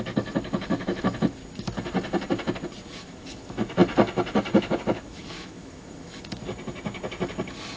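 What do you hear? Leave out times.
A coin scratching the latex coating off squares of an instant lottery ticket in quick back-and-forth strokes.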